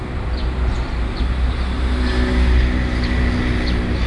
Sec., Zhongshan Rd., 宜蘭市南津里 - under the railroad tracks
under the railroad tracks, Traffic Sound, Birds, Trains traveling through
Sony PCM D50+ Soundman OKM II
Yilan City, Yilan County, Taiwan, 26 July 2014, ~11:00